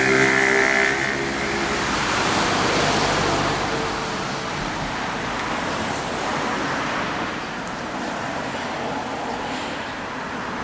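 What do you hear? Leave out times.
Motor traffic passing by.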